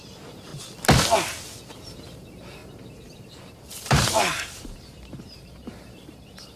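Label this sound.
tree strike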